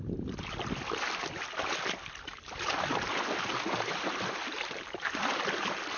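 Water sloshing and splashing as a hand swishes and scrubs a muddy plastic toy train back and forth under the surface, with a brief lull about two and a half seconds in.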